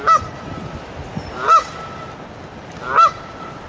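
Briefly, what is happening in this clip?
A goose honking over and over.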